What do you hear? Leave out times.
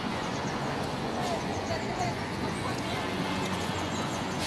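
Busy city street ambience: a steady wash of road traffic with passers-by talking.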